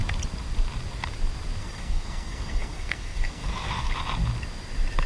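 River water moving around a wader's body, heard as a steady low rumble on a body-worn camera's microphone, with a few sharp clicks.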